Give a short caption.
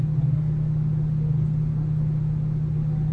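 A steady low mechanical hum, with faint voices now and then.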